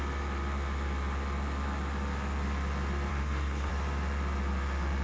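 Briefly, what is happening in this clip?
Boat's Mercury 90 outboard motor running steadily under way, a constant low hum, with water rushing past the hull.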